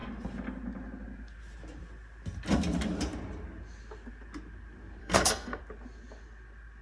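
Kitchen drawers being slid open and shut: a sliding rumble about two seconds in, then a short, sharper knock of a drawer closing about five seconds in.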